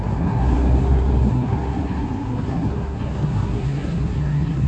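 Steady outdoor street noise: a low rumble of passing traffic and engines with faint voices in the background, and a few light clicks near the end.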